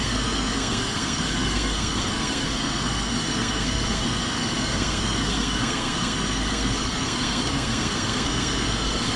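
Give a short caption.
Aircraft cabin noise in flight during the descent: the steady drone of the engines and rushing air, with a low rumble and steady high-pitched tones over it.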